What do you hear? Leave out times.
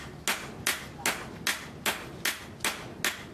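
Hammers striking red-hot steel on an anvil as a cleaver blade is forged.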